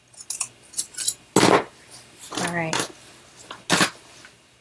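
Scissors clicking and snipping as baby-clothes fabric is handled and cut: a handful of short separate strokes, the loudest about one and a half seconds in and a quick cluster near the end. A brief murmur of a woman's voice, rising in pitch, comes about two and a half seconds in.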